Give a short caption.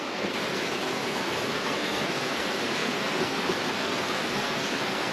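Small rocky forest stream rushing steadily over stones and a little cascade.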